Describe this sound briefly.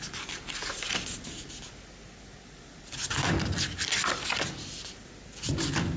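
Pages of a hardcover photo book being turned by hand: repeated paper rustles and swishes with short pauses between them.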